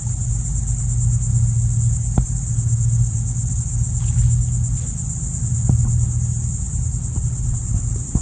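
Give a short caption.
A steady, high-pitched insect chorus drones without a break, over a low steady rumble.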